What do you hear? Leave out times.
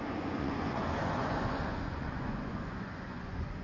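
A road vehicle passing close by.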